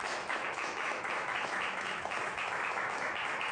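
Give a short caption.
A small audience clapping steadily.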